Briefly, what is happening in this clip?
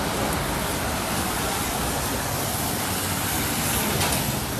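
City traffic noise, steady throughout.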